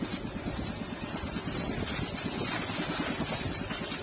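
Engine of a motorised outrigger boat (bangka) running steadily under way, a fast even chugging, with water rushing along the hull.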